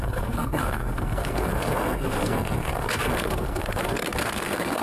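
A car crashing off a snowy road into deep snow, heard from inside the cabin: a dense rushing, rumbling noise of snow and bodywork, with several hard knocks.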